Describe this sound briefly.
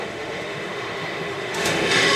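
Vintage Manx Electric Railway tramcar No. 2 and its open trailer running on rails round a curve, with wheel noise and a thin steady whine.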